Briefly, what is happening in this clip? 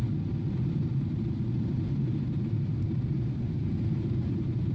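Boeing 777-300ER's GE90-115B turbofans running steadily at climb power just after takeoff, heard inside the cabin as a loud, even, low-pitched drone.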